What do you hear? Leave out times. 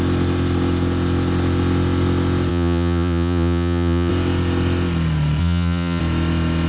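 Small outboard motor running steadily as it pushes the boat along.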